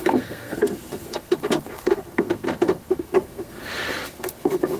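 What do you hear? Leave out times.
Bolts being undone by hand with a bike tool kit's hex key.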